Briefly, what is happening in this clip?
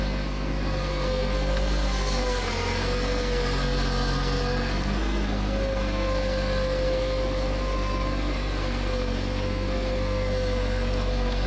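Bobcat MT100 mini track loader's engine running steadily at working throttle as the machine moves.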